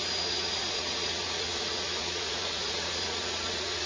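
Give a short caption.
Countertop blender running at full speed, blending a liquid marinade with chopped onion and bell pepper.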